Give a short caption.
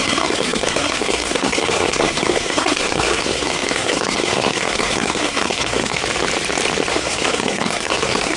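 Steady rain falling, a continuous hiss made of many separate drops striking a surface.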